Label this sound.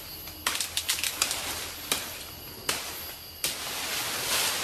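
rooster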